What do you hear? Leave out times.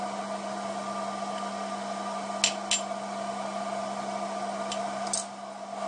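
Steady whirring hum of a kitchen fan running. A few sharp clicks and knocks of a wooden spoon against a steel pot cut through it.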